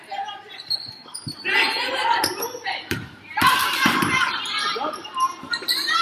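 A basketball bouncing on a hardwood gym floor during play, a few irregularly spaced thuds, with spectators' voices in a large echoing hall.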